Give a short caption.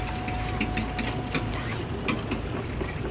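Heavy diesel engines of an excavator and a John Deere tractor running, a steady low rumble.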